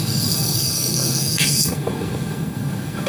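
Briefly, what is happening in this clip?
A click.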